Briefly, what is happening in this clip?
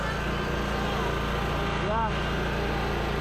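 Riding mower's engine.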